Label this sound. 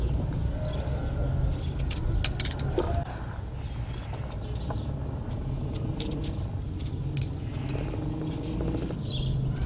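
knife cutting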